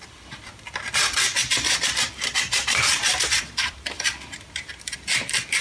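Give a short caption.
Sandpaper rubbing back and forth along a brake line tube to scour off paint and rust residue before it is flared.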